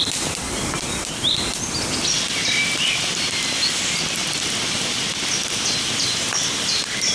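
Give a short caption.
Open wood fire crackling, with sharp pops scattered throughout over a steady low rush, while forest birds sing.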